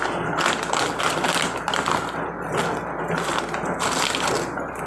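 Plastic snack packet of shrimp crackers crinkling and crackling irregularly as it is pinched open and handled.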